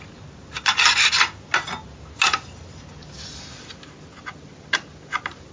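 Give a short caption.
Adhesive fixing tape being peeled off the aluminium parts of a Proxxon TA 300 90° stop in short pulls, with light clicks of the metal parts being handled.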